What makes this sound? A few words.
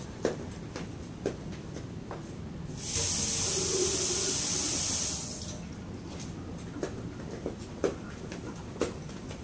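tap water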